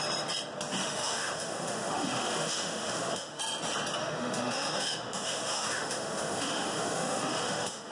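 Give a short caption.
Automated petri dish handling line running.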